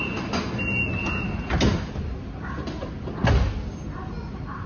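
BTS Skytrain door-closing warning: a high steady beep, then two heavy thuds about a second and a half apart as the sliding doors shut. A steady carriage hum follows.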